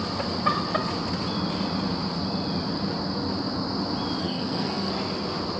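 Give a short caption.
Steady high-pitched insect chorus of crickets in the woods.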